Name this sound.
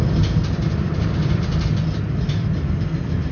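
car interior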